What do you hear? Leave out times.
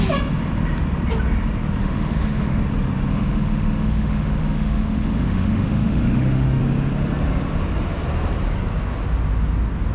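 City street traffic at an intersection: cars and other vehicles passing and turning close by, a steady low rumble of engines and tyres.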